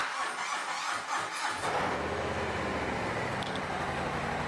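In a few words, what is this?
motorcycle engine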